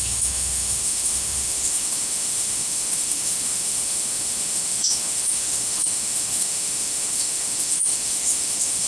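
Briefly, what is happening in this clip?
Light rain falling: scattered drops ticking close by, a few louder than the rest, over a steady high-pitched hiss.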